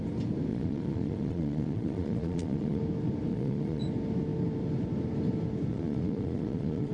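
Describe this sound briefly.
Steady in-flight cabin noise of an Airbus A320-232 heard from inside the cabin: the rush of its IAE V2500 engines and the airflow, with a steady humming tone running through it.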